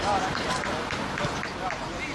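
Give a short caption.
Outdoor football pitch ambience with distant voices of players and coaches calling, under a steady low rumble.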